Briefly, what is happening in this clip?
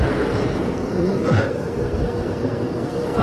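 Steady outdoor traffic background with a vehicle engine running and a faint constant hum.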